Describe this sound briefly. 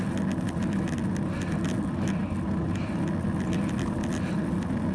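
Wind rushing over the microphone of a camera mounted on a moving road bicycle, with tyre and road noise and frequent small rattles and ticks from the mount over bumps.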